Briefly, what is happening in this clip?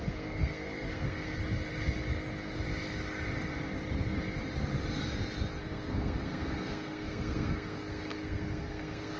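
Outdoor construction-site ambience: wind rumbling on the camcorder microphone over a steady mechanical hum that holds a few fixed tones.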